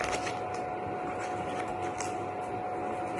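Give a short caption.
Fingers pressing and smoothing self-adhesive chalkboard fabric onto an MDF tag.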